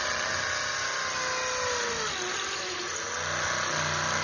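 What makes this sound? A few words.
drill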